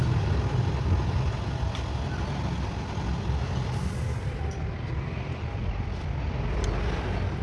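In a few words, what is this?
road traffic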